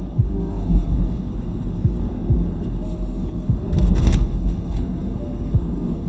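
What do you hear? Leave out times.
Road and engine noise inside a moving car's cabin.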